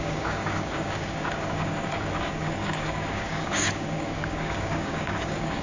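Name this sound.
marker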